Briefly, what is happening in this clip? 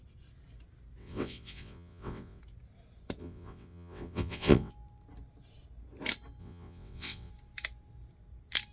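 Light clicks and rattles of small metal and plastic parts being handled while a shielded Cat 6 cable is terminated into its connector.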